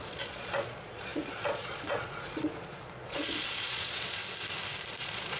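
Steel spatula scraping and clicking under a wheat dosa on an oiled dosa griddle, then a sudden loud sizzle about three seconds in as the dosa is flipped onto the hot oil. It keeps frying with a steady hiss.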